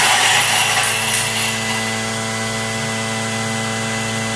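Thermomix motor spinning its blades at high speed for a five-second chop, mincing garlic. It starts with a loud burst of chopping noise and settles into a steady motor hum.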